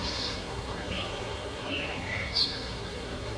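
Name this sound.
birds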